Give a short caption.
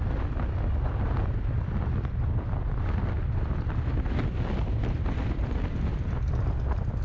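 Motorcycle riding in traffic, heard from the rider's seat: the V-twin engine of a 2017 Harley-Davidson Street Glide Special running under way, mixed with steady wind buffeting the microphone. The noise is loud and even throughout, heaviest in a low rumble.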